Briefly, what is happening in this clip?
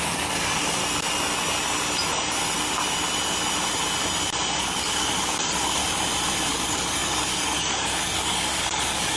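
Countertop blender with a press-down motor head running steadily as it blends yogurt, mango and water into a lassi.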